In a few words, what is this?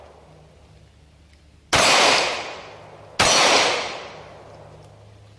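pistol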